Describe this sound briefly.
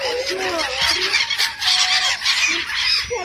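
A flock of sea birds, gulls, calling over one another: many short rising-and-falling squawks overlapping throughout.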